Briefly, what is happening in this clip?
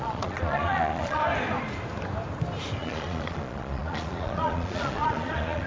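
Distant voices of football players and onlookers calling out, with a few sharp knocks of the ball being kicked.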